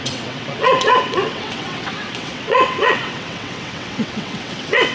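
A dog barking in short runs of two or three sharp barks, about every two seconds, three times.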